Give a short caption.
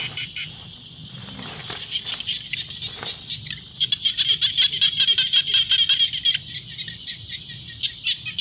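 A chorus of frogs calling in fast pulsing trains that come in bursts with short breaks between them.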